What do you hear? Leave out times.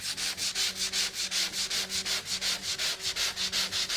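A hand sanding sponge scraping back and forth over dried setting-type (20-minute) joint compound on a drywall patch, in rapid, even, gritty strokes.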